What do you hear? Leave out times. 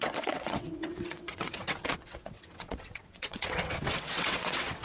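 Irregular knocks, clicks and rustling from handling gear: a shop vacuum and its hose being moved and plastic sheeting brushed aside.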